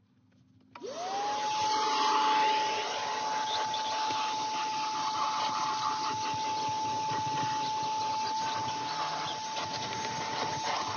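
A vacuum cleaner switches on about half a second in, its motor spinning up quickly to a steady whine, with irregular scraping and rubbing over the motor noise.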